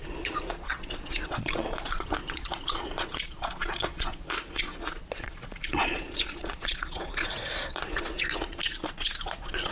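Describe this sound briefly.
Close-miked wet chewing and mouth sounds of eating spicy beef bone marrow.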